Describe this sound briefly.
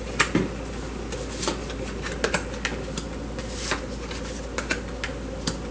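Tarot cards being dealt from the deck and laid down one by one on a cloth-covered table: scattered light taps and clicks, some with a brief sliding swish, over a faint steady hum.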